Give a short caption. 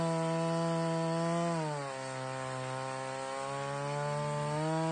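Husqvarna 395XP two-stroke chainsaw with a 36-inch bar and skip-tooth square-chisel chain, running at full throttle as it rips a long cut down a wide log in an Alaskan chainsaw mill. Its pitch sags and recovers several times as the cutting load changes.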